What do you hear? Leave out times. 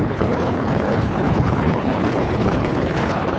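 Steady wind rumble on the microphone mixed with the running noise of the vehicle the camera rides in.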